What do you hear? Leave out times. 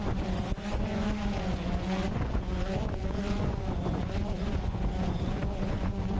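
DJI Phantom 2 quadcopter's electric motors and propellers buzzing, heard from its onboard camera with wind on the microphone; the buzz wavers in pitch.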